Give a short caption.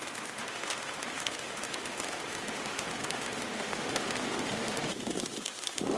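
Freezing rain and sleet pellets falling on an ice-glazed car body: a steady hiss scattered with many small sharp ticks.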